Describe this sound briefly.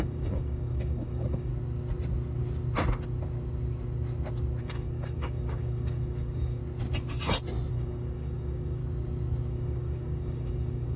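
Snap-off utility knife blade scoring thin styrene plastic sheet: a soft, repeated scratching, broken by a few sharp clicks.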